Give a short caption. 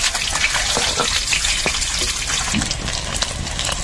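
Peeled boiled eggs frying in hot oil in a steel wok.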